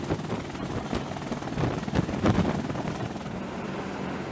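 AH-64 Apache attack helicopter hovering low, its twin turboshaft engines and rotors running steadily. The sound changes slightly about three and a half seconds in, losing some of its high end.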